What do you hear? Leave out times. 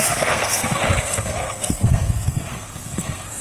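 Buckskin saddle horse loping on grass.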